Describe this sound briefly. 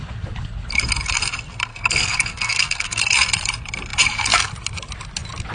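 Wind rumbling on the microphone over water lapping at a small boat.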